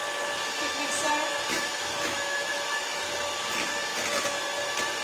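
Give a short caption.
Philips electric hand mixer running steadily, its beaters whirring through a bowl of creamed butter, sugar and eggs.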